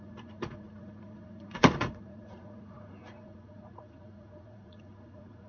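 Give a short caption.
HP ProLiant ML350p Gen8 server running through its BIOS start-up.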